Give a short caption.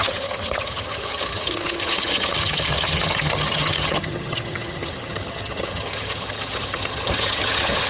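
Green chilies and onions sizzling in hot oil in a clay pot while a spatula stirs them, with a few sharp clicks of the spatula on the pot.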